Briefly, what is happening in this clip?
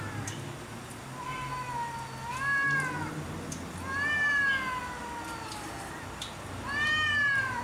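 Two cats yowling at each other in a territorial standoff.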